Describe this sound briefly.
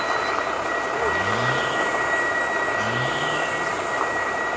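Heavy loaded truck's diesel engine running under load as it crawls slowly over a broken road, with a few short rising revs. A steady high-pitched whine sounds throughout.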